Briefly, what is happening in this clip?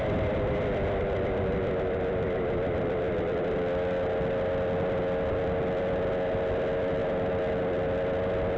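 Small two-stroke engine of a Go-Ped gas scooter running under way, loud over a steady rush of wind and road noise.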